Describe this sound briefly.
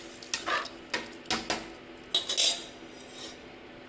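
A metal ladle stirs rice and hot water in an aluminium pressure cooker, scraping and knocking against the pot's sides and base in a string of strokes.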